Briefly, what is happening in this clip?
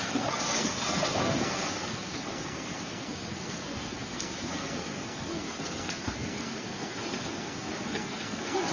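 Fast river water rushing steadily.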